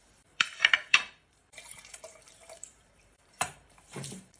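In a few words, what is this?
wine pouring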